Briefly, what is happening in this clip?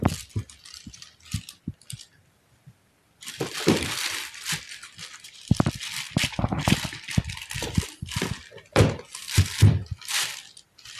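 A kitchen knife cutting and knocking through a block of homemade soap on a plastic sheet.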